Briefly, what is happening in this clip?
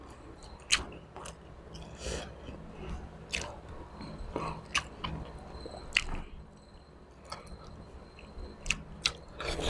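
A person eating with his hands close to the microphone: chewing, with irregular sharp smacks and clicks as fingers pick apart milkfish on a plate.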